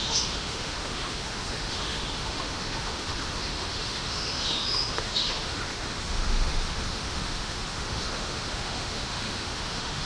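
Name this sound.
stream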